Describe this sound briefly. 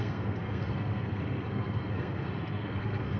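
Steady low hum and rumble of background noise, broken by a few sharp clicks.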